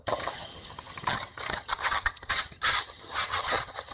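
Packaging crinkling and rustling in quick irregular bursts as it is handled, with a cooling fan being taken out of its wrapping.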